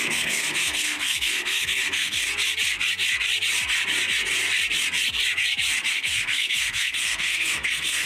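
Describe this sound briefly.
An abrasive sheet rubbed by hand in rapid, steady back-and-forth strokes over the wet, rusty steel panel of a New Holland combine harvester's cutter header, scouring off the rust before the panel is primed and painted.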